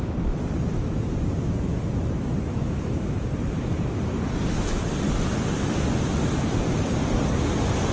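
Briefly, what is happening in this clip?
Rough, dumping surf breaking on a sandy beach, heard through heavy wind buffeting the microphone as a loud, steady rush.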